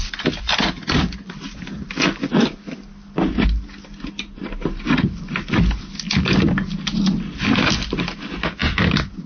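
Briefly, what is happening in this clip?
A screwdriver working at screws in the plastic front panel of a small portable generator, and the panel being lifted off the frame: irregular clicks, knocks and thuds of tool and plastic casing.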